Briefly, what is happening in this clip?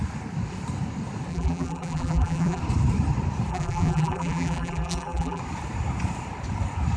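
Wind buffeting the microphone in a fluctuating low rumble, over the steady wash of surf breaking on the beach.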